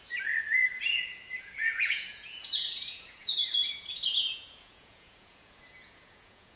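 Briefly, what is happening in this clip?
Songbird singing in bouts of quick, varied chirping and warbling phrases, with short pauses between bouts.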